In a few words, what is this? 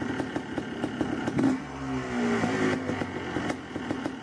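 ATV engine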